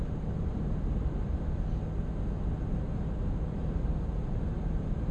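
Steady road noise inside a vehicle's cabin at highway speed, mostly low rumble of tyres, engine and wind, with no distinct events.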